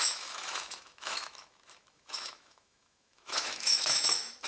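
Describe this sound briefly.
Plastic bags and air-cushion packing rustling and crinkling in irregular bursts as they are handled in a cardboard box, with one longer stretch of steady rustling.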